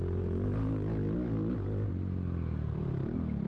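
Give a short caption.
Cannondale quad's single-cylinder four-stroke engine being ridden hard on a dirt track, its revs climbing and dropping again and again as the throttle opens and closes.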